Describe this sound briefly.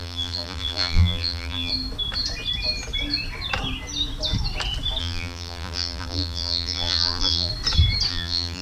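Several songbirds singing and chirping.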